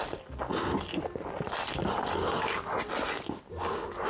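A person slurping mouthfuls of spicy stir-fried instant noodles close to the microphone, in a run of quick, noisy slurps with brief gaps of chewing between.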